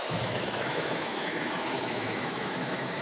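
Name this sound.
hiss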